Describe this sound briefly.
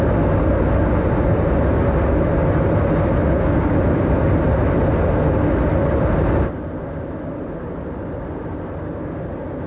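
Steady roar of an F-16D fighter jet in flight, with a constant hum running through it.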